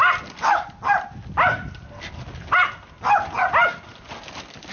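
Small Pomeranian-type dog barking: a string of about nine short, high yaps in quick pairs and threes.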